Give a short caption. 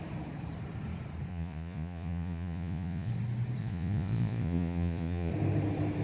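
Road traffic with a steady low engine hum.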